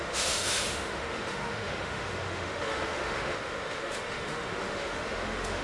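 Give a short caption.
Volvo Olympian double-decker bus idling, heard from inside.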